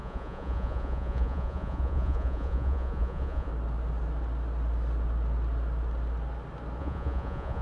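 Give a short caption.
An open-top roadster driving on a road: a steady low engine drone under tyre and wind noise.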